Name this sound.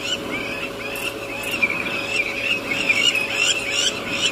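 animal calls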